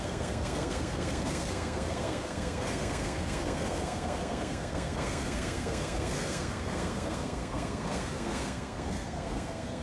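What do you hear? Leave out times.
Subway train arriving at an elevated station.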